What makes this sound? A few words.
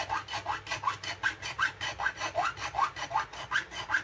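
metal scraping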